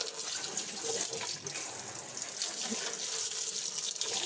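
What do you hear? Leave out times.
Water running from a hose into the empty plastic wash tub of a twin-tub washing machine, rinsing the tub out.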